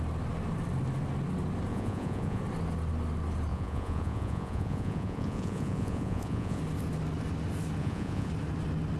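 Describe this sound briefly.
Cummins ISC straight-six diesel of a 2002 Blue Bird CS transit bus, heard from inside the passenger cabin while the bus is driving. The engine note climbs, holds and drops several times as the bus accelerates and its Allison B400R automatic changes gear.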